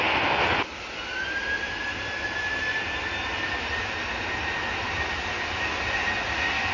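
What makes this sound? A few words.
jet engine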